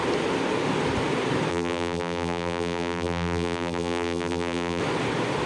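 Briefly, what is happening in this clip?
Minced mutton simmering in water in an aluminium kadai over medium heat, giving a steady, even bubbling hiss.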